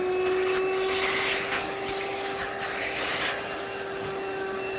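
A small electric motor running at a steady whine, with a rushing hiss rising over it between about one and three and a half seconds in.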